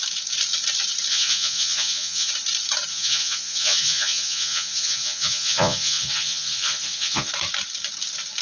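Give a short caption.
Rice vermicelli frying in a hot wok: a steady sizzle with the metal spatula scraping and turning the noodles.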